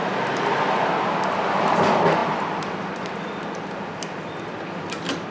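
A passing vehicle: its noise swells to a peak about halfway through, then fades, over a steady low hum. A few light clicks come near the end.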